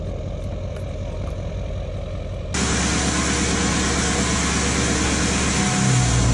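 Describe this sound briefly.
Chevrolet Silverado HD pickup's engine running at the exhaust tip: a steady low rumble.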